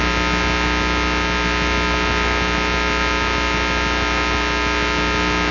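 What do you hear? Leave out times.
Steady electrical mains hum with a buzz of many overtones from the sound system, while a clip-on microphone is being fitted.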